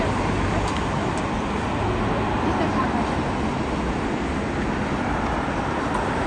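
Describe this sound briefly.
Steady road traffic: cars and a lorry driving past on the roadway.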